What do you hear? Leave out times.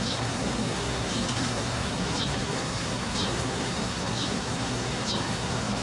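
Eurasian tree sparrow chirping.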